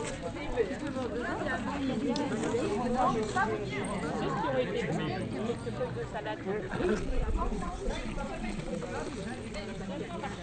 Volastra - resting in front of a church
a large group of French tourists resting and having their lunch in front of a church in Volastra village.